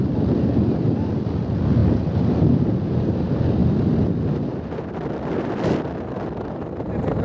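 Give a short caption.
Wind buffeting the microphone of a phone carried on a moving scooter, over the scooter's running and road noise.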